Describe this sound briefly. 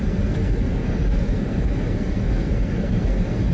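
Car driving on a wet road, heard from inside the cabin: a steady low rumble of engine and tyres.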